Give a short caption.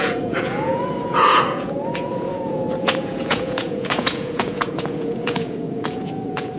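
Two breathy sighs.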